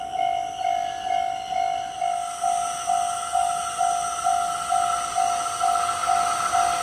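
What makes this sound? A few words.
crossing bell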